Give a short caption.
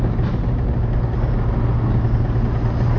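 Steady low outdoor rumble, like distant road traffic, with a faint steady hum.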